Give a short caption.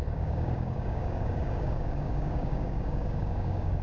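Piper Archer II's four-cylinder Lycoming O-360 engine running at low power, heard from inside the cockpit during the landing roll-out.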